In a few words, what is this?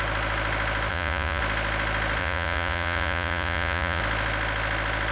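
diesel generator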